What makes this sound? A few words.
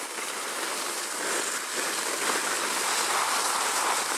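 sled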